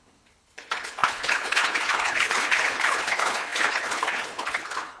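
Audience applauding: the clapping starts about a second in, swells, and dies away near the end.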